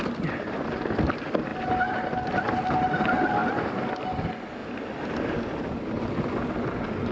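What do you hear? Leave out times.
Mountain bike rolling fast down a dry dirt and gravel downhill trail: tyres crunching over the loose surface and the bike rattling over bumps, with wind on the microphone.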